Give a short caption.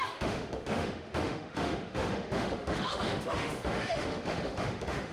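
Repeated thuds on a wrestling ring's canvas mat. A woman's voice shouts over them.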